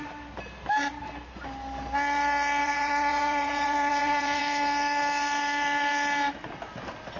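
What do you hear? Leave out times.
Steam whistle of Baldwin-built ex-Norfolk and Western class M 4-8-0 No. 475 blowing long, long, short, long, the standard signal for a grade crossing, over the clatter of the passenger coaches rolling past on the rail joints. The train's rumble is heard before the whistle starts and after it stops.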